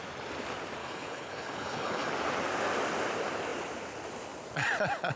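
Surf washing onto the beach, swelling and easing off in the middle. A few short, loud, pitched sounds break in near the end.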